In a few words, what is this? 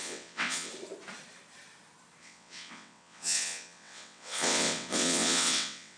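barbell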